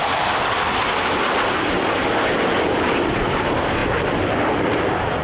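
Jet noise from four Boeing F/A-18F Super Hornets flying over in formation, each powered by twin General Electric F414 turbofans. The sound is loud and steady, and its tone sweeps down and then back up as they pass.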